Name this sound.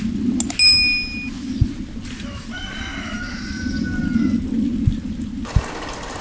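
rooster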